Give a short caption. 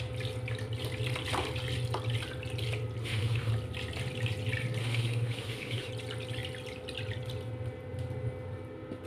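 Hands swishing and churning water in a plastic basin as crumbled dry mud dissolves into it, with scattered small splashes and clicks.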